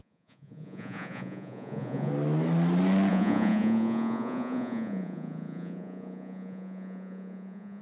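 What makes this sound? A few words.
truck exhaust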